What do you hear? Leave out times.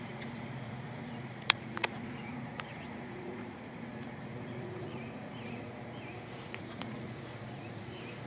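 A steady low machine hum.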